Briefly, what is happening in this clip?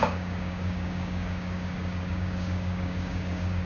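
Steady low electric motor hum.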